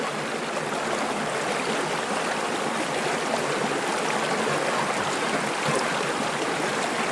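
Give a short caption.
Forest stream flowing over rocks, a steady rush of running water.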